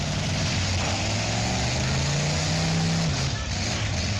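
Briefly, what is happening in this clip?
Engines of several full-size demolition derby cars running hard and revving, their pitch climbing several times as the cars drive and push against each other, over constant loud outdoor noise.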